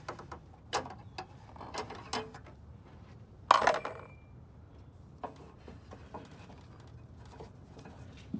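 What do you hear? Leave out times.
Scattered metal clinks and knocks of a wrench being lifted off the belt tensioner bolt and a serpentine belt being pulled off its pulleys.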